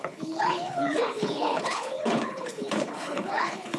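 Indistinct chatter of young children talking and playing, with a couple of light knocks around the middle.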